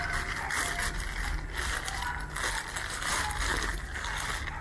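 Clear plastic bag crinkling and rustling in irregular bursts as hands squeeze and wrap it, packed with rooting medium, around a pomelo branch for an air layer.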